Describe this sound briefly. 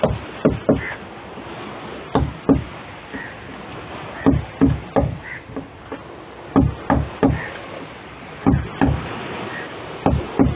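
Hammer and chisel knocking at a damaged fibreglass boat hull: sharp knocks in short runs of two to four, with pauses between, over a steady outdoor hiss.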